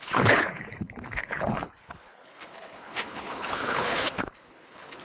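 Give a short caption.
Rushing canyon water, a steady noisy rush.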